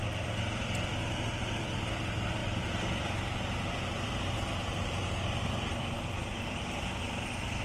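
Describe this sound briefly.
A small motor engine running steadily, with a steady hiss above it.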